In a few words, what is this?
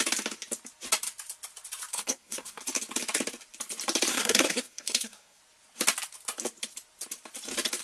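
bird bathing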